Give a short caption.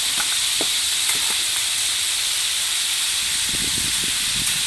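Shallots, garlic and chopped rat meat frying in lard in a pan: a steady sizzle with scattered sharp pops, stirred now and then with a few dull knocks.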